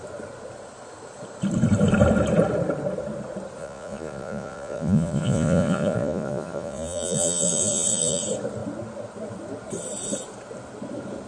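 Scuba diver breathing through a regulator, heard underwater: exhaled bubbles about one and a half seconds in and again about five and a half seconds in, then hissing inhalations around seven and a half seconds in and again, shorter, near the end.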